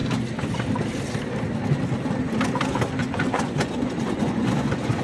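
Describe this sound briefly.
Quarter-scale ride-on train running along its track: a steady low engine drone with the cars' wheels clicking over rail joints.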